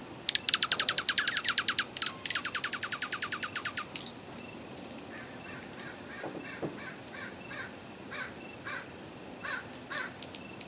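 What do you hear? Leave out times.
Dark-eyed juncos calling.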